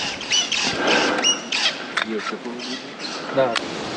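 Birds chirping in short calls, with two sharp clicks, one about two seconds in and one near the end, and brief snatches of low voices.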